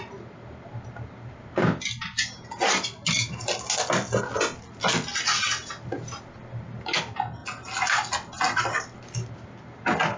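Trading cards and card packs being handled: irregular crinkling and sharp plastic clicks in dense clusters, starting about one and a half seconds in and dying away shortly before the end.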